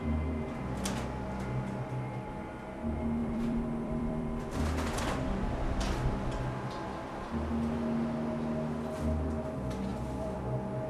Samphire Hoe Tower by Jon Easterby for Sustrans on "Samphire Hoe" - new land formed from tailings of the Channel Tunnel.